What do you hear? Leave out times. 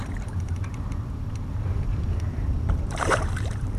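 A hooked smallmouth bass splashing at the surface beside a kayak.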